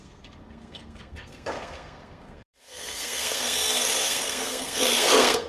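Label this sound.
ratchet wrench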